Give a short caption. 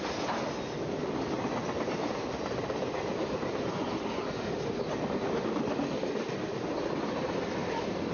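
Freight cars of a long train rolling past close by: steel wheels running on the rails, making a steady loud noise with no break.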